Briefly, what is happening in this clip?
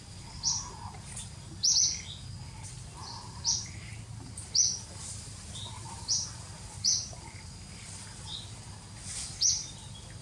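A bird calling.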